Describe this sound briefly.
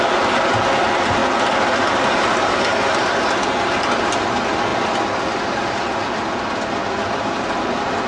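O-gauge model train hopper cars rolling along three-rail track, a steady rolling noise of wheels on track.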